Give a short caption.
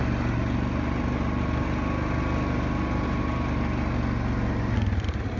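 Vehicle engine running steadily as it drives along a dirt track.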